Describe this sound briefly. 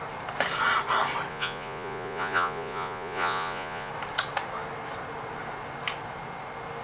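A person making short mouth sounds.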